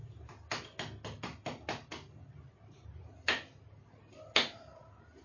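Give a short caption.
Kitchen knife slicing a green chili on a wooden cutting board.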